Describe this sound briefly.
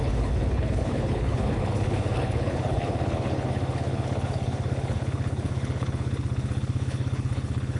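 ATV engine running steadily while riding along.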